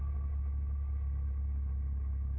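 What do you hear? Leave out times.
A four-wheeler ATV engine running steadily as the quad is ridden along.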